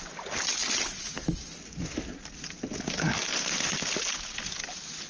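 Dry reed stems rustling and crackling as they are pushed through and brushed against, in bursts, with a couple of short dull knocks.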